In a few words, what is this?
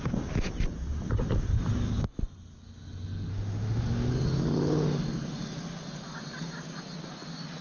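car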